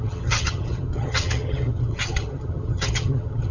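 Hands scrunching styling mousse into wet hair: short rustling strokes, about one a second, over a low steady hum.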